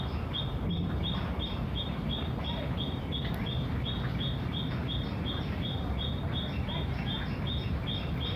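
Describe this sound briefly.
A bird chirping over and over.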